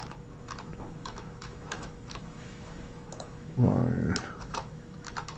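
Typing on a computer keyboard: scattered keystrokes with a quicker run near the end.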